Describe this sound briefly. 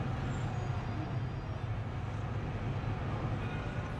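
Steady city street traffic heard from above: buses and trams running along the street below with a continuous low rumble.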